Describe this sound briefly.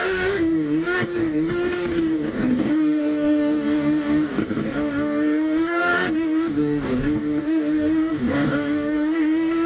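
Kawasaki ZX-10R 1000cc inline-four superbike engine at full race pace, heard from inside the cockpit: engine speed climbs and falls again and again as the car is driven hard through the gears and corners.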